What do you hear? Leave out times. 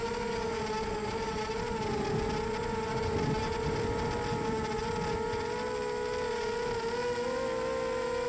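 A small FPV quadcopter's electric motors and propellers whining in steady flight, as heard from the onboard camera. Several close tones waver slowly up and down with the throttle.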